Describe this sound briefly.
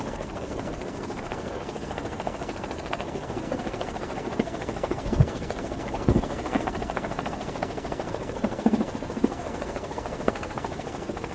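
Helicopter running steadily in flight, heard from on board as a constant rotor and engine drone.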